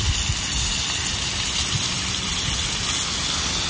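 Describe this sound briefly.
Salo (pork fat) frying in a pan: a steady sizzling hiss.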